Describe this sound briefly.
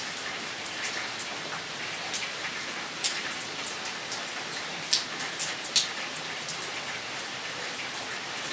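Steady rain falling on woodland trees and foliage: an even hiss, with scattered sharp drips ticking close by throughout.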